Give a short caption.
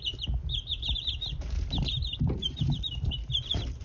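A brood of young chicks peeping softly.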